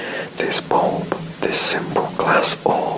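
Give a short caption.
A man reading aloud in a whisper, with crisp, breathy consonants.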